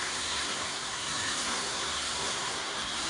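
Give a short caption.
Vorwerk VR200 robot vacuum cleaner running across a laminate floor, a steady whirring hiss from its suction fan and brushes.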